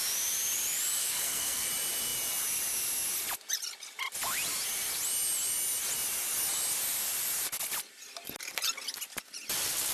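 Cordless Makita drill boring holes through the scooter's metal frame: two long runs of about four seconds each with a short pause between, then a few short bursts and a brief last run near the end. A high whine rises as the drill speeds up at the start.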